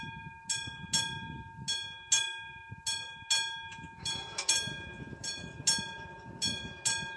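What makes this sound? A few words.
level crossing bell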